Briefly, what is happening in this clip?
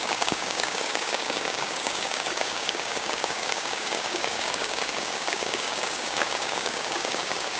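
Steady rain: an even hiss of many small drops, unchanging throughout.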